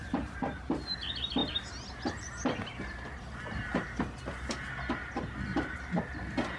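A run of short dry clicks or knocks, roughly three a second and uneven, with a quick trill of high bird chirps about half a second in.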